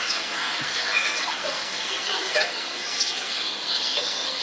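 Village yard ambience: small birds chirping again and again, with a chicken clucking, over a steady background hiss.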